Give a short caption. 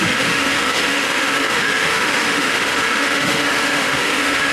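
Watercooling pump running in a freshly filled PC liquid-cooling loop, a steady whir with a few held tones. Air is still in the loop and the water is hardly moving yet.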